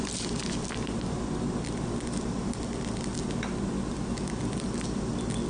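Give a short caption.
A piping bag of whipped-cream icing being squeezed by hand, with soft squishing and scattered small crackles and clicks from the bag, over a low steady hum.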